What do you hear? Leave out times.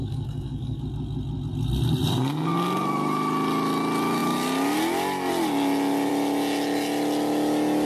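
Dodge Charger R/T's 5.7-litre Hemi V8 doing a burnout.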